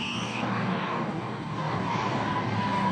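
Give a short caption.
A big airplane passing overhead.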